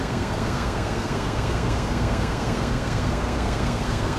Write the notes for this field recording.
The rain was falling heavily in Bangkok on World Listening Day 2010. It slowed and then stopped. WLD